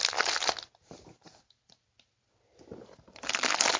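Glossy plastic blind-bag packaging crinkling as fingers squeeze and work at it. It comes in two bouts: one in the first second, then, after a quiet pause, a second that starts about three seconds in and gets louder.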